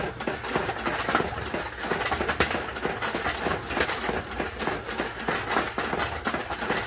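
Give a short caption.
Steel balls clattering in a mechanical pachinko machine.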